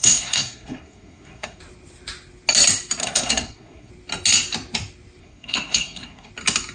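A wrench clinking on the milling vise's hold-down nuts as the vise is tightened to the mill table: a string of short, separate metallic ticks and clinks, the loudest about two and a half seconds in, over a faint steady hum.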